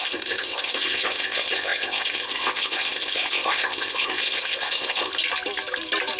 Soundscapes > Nature
Water, drips, rain, drumming, garage buckets 03/29/2023
sound of drips
collecting-watter, drops, rain, raining, water, water-drum